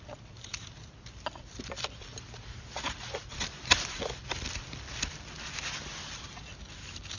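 Knife blade, an AA Forge Bushcrafter, cutting and prying into a fallen dead pine log: scattered short clicks and scrapes, the sharpest about five seconds in. The blade is opening the rotted outer wood to reach the resin-soaked fatwood core.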